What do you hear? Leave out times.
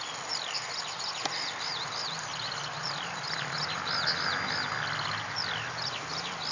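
Songbirds singing faintly: repeated short, downward-sweeping chirps.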